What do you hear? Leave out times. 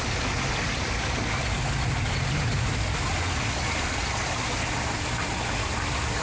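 Steady rushing background noise with a low rumble underneath, holding even throughout, with no distinct calls or knocks standing out.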